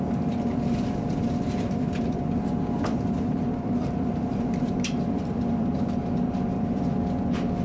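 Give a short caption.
Running noise of a diesel passenger train heard from inside the carriage: a steady rumble and engine hum.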